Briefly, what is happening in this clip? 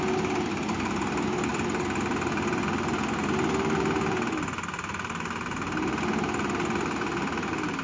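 Diesel engine of a JCB backhoe loader running at high, steady revs while the backhoe digs.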